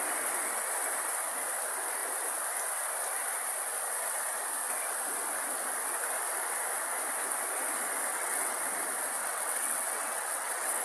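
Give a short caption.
Steady rain falling on leaves and grass, an even, unbroken hiss, with a constant high-pitched hiss running over it.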